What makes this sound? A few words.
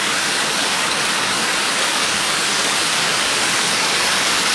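rain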